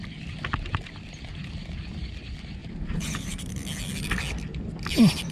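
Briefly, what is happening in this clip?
Ryobi Smurfs 500 spinning reel being cranked, winding in line in several short bursts.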